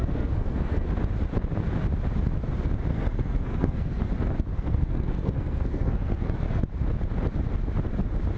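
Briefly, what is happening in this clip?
Steady rush of airflow buffeting a GoPro camera mounted on a Multiplex Cularis RC glider in flight, strongest in the low rumble, with no motor whine.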